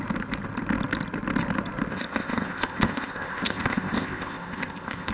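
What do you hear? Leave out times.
Can-Am Spyder F3-S's Rotax three-cylinder engine running at road speed, with wind rushing and crackling over the onboard camera's microphone.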